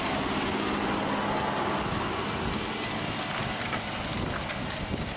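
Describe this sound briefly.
John Deere 6630 tractor's diesel engine working under load while pulling a plough through the soil.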